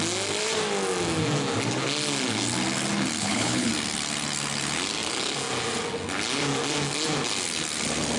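Demolition derby mini-truck engines revving, the pitch rising and falling again and again, over a steady rushing noise.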